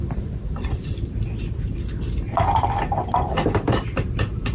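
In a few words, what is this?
ceiling fan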